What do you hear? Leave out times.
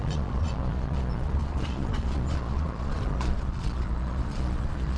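A horse-drawn carriage rolls over a city street, making a steady low rumble and rattle.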